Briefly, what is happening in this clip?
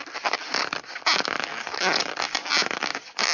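Hands squeezing and rubbing a filled rubber balloon.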